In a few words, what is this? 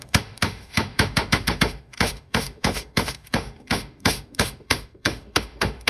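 meat mallet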